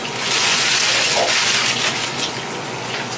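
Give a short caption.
Water at a kitchen sink.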